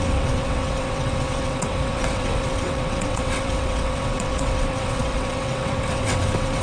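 A few sharp computer-mouse clicks, spaced a second or more apart, over a steady electrical hum and low room rumble.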